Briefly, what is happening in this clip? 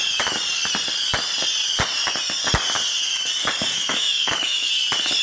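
Consumer fireworks firing a long, unbroken barrage of whistling shots.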